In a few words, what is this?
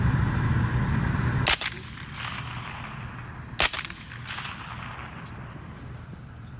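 rifle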